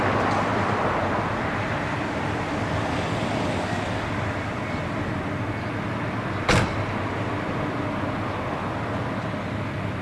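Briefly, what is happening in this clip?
Electric locomotive standing at a platform.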